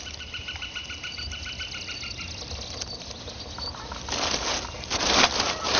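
A bird trills rapidly for a couple of seconds, with a few faint high chirps after it. Then, from about four and a half seconds in and louder, footsteps crunch and rustle through dry brush and dead leaves.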